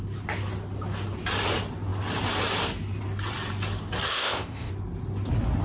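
Curtains being drawn open: three swishes of fabric sliding along a rail, the last the loudest, over a steady low hum.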